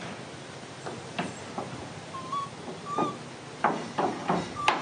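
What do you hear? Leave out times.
Irregular hollow knocks and clatter of a plastic toy dump truck on a wooden tabletop as it is pushed and as the baby macaque riding in its bed shifts about.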